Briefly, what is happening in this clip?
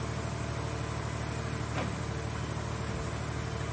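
Mobile car baler's engine-driven hydraulic power unit running steadily while its grapple crane works, with an even low hum and a regular pulsing note.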